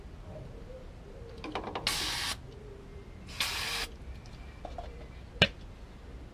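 Aerosol spray can giving two short hisses about a second and a half apart. A single sharp click follows about five and a half seconds in.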